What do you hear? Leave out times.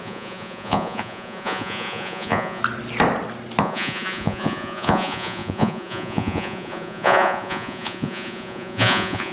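Basalt molcajete and tejolote grinding peeled tomatoes and serrano chiles into salsa.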